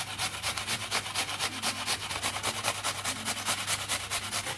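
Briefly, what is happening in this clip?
A peeled apple being grated on a stainless steel box grater.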